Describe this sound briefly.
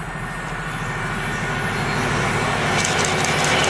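Class 70 diesel locomotive hauling a freight train, its GE V16 engine running with a steady low throb that grows louder as the train approaches.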